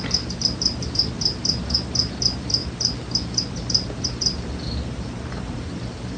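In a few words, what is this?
cricket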